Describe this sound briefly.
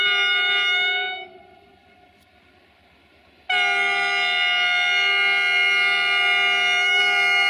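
GM diesel locomotive 64-1019-0's multi-tone horn sounding.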